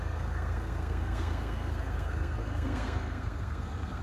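Heavy diesel engine running steadily with a low rumble, with short hisses about one and a half seconds apart.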